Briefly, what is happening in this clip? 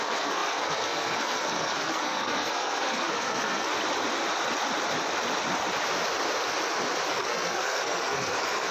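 Shallow, stony river rushing over rocks and around boulders: a steady, even rush of water that does not change.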